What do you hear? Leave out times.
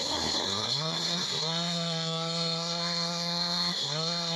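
Maestro two-stroke petrol chainsaw cutting into the trunk of a teak tree at full throttle, its pitch dipping now and then as the chain bites.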